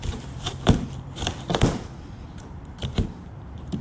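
Pliers prying and pulling metal staples out of a corrugated cardboard box: about half a dozen sharp clicks and scrapes, the loudest about half a second in.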